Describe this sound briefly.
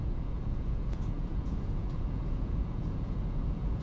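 Cargo van driving, heard from inside the cab: a steady low rumble of engine and tyre noise, with a few brief clicks or rattles here and there.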